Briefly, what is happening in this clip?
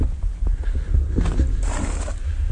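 Handling noise from a small action camera being carried and moved about.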